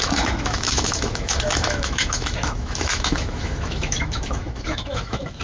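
Plastic chocolate-bar wrapper crinkling and rustling as it is handled, a run of irregular soft crackles, with a faint whisper partway through.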